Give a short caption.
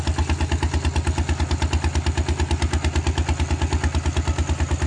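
Single-cylinder diesel engine of a two-wheel walking tractor running under load through a loud, open straight exhaust pipe while plowing. It gives a rapid, steady, even popping beat.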